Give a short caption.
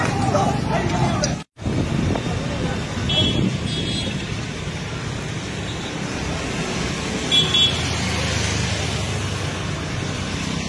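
Busy street noise: voices of a crowd mixed with road traffic, cars and motorbikes passing.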